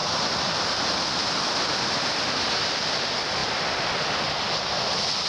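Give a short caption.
Sea surf breaking and washing up a pebble beach, a steady, unbroken rush of water.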